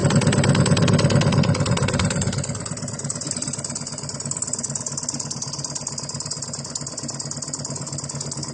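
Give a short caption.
A live-steam model engine running and driving a small cast-iron model bandsaw through a thin belt: a fast, even mechanical clatter over a steady high hiss.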